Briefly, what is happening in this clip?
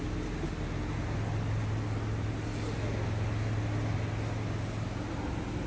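2013 Dodge Durango's engine idling steadily with an even low hum, running again after standing unused for a long time and smoking on stale, soured gasoline.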